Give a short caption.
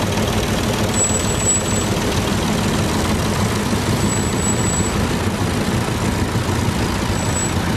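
Vintage tractor engine running steadily as it pulls a mounted plough through stubble.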